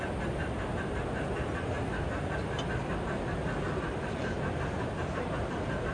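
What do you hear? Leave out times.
Sound-fitted OO-gauge steam locomotive chuffing in a quick, even rhythm from its onboard speaker, over a steady wash of exhibition-hall background noise.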